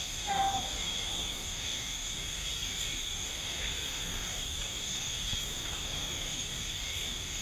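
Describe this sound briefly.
Steady chorus of crickets and other night insects, a high, unbroken trilling.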